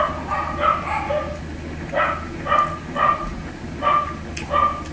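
Dogs barking: about ten short, sharp barks in quick runs of two or three.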